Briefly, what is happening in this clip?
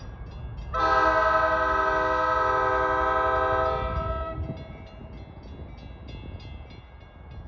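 Train horn on an approaching NJ Transit Comet V cab car sounding a multi-note chord.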